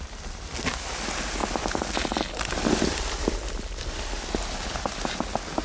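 Scattered light clicks and crackling rustle over a low wind rumble: handling noise of gloved hands and the camera around the shredded pieces of a snapped snowmobile drive belt in the opened clutch bay.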